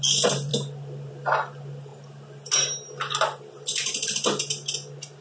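Hand tools clicking and clinking against metal under the hood while a new glow plug is fitted, with a quick run of rapid, even clicks about three and a half seconds in. A steady low hum runs underneath.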